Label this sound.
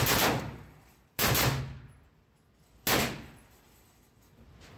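rifle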